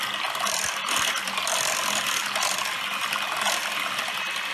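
Electric hand mixer running, its twin beaters whisking a thin milk-and-egg custard mixture in a stainless steel pot with a steady whir and a rattle of beaters against the metal. The motor's whine begins to drop in pitch near the end.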